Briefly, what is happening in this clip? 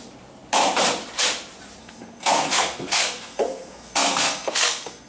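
Nerf Rival Artemis blaster pumped and fired again and again.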